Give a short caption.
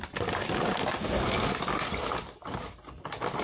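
Dense, rapid clicking and rustling, like objects being handled close to the microphone.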